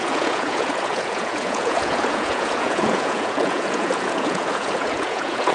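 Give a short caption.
River water flowing steadily, a continuous even noise of moving water that swells and eases slightly in level.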